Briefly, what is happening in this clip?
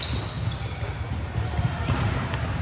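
Basketball game indoors: a ball being bounced on the court amid the general noise of a gym, with short high squeaks a few times.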